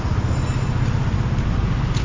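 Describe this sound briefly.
Street traffic noise.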